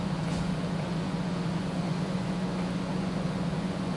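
Steady low hum over a faint even hiss, with a faint click about half a second in.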